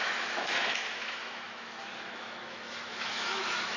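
Ice hockey skate blades scraping and carving the ice in an arena, in several swells of hiss, over a steady low hum.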